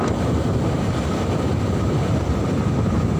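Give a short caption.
Steady wind rushing over the microphone on a moving motorcycle, with the engine running evenly beneath it.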